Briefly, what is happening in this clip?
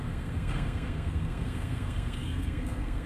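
Street traffic noise: a steady low rumble of vehicle engines.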